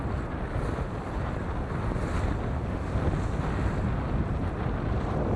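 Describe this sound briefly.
Strong wind buffeting the microphone over the rush of waves along a sailboat's hull, in gusts near 30 knots. A loud, steady roar of noise throughout.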